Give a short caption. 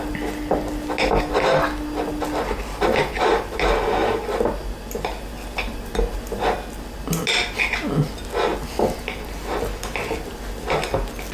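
Knife and fork clinking and scraping on a ceramic plate while pancakes are cut.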